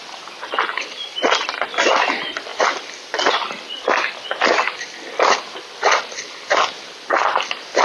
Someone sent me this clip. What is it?
Soundscapes > Nature
Footsteps through a wood
Walking on a dirt path through the woods at the beck in Keighley, West Yorkshire
walking, nature, field-recording, birds, footsteps